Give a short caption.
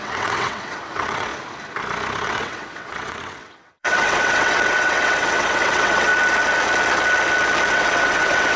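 UTB Universal 650 tractor's four-cylinder diesel engine running as the tractor drives along.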